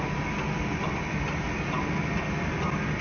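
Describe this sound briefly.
Napkin paper folding machine running steadily, a constant mechanical hum.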